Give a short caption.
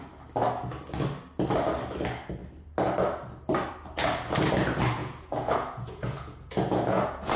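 Plastic sport-stacking cups (Speed Stacks) clattering rapidly as they are stacked up and down on a stacking mat in the cycle sequence.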